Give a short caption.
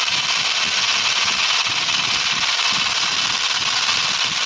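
A 19.2-volt cordless hammer drill running steadily and loudly, driving a masonry bit into a brick.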